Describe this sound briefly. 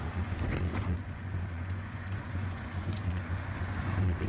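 Street noise recorded by a bicycle-mounted action camera while riding: a steady low rumble of wind and road on the microphone.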